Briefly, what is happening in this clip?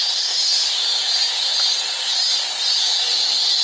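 Steady chorus of insects, a continuous hissing buzz.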